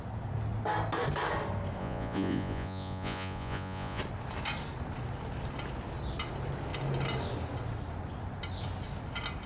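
Sheet-metal grill side panel clanking as it is handled and set down: a cluster of sharp metallic knocks about one to one and a half seconds in, then scattered lighter clinks of parts being handled.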